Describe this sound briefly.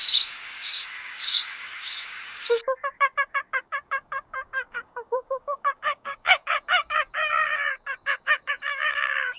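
Taiwan blue magpie calling.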